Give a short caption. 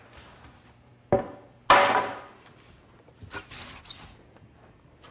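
Plywood flat-bottomed boat hull being flipped over on a workbench: a series of wooden knocks and bumps.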